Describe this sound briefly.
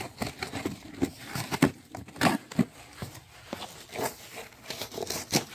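A cardboard shipping box being torn and pried open by hand: irregular ripping, scraping and knocking of cardboard.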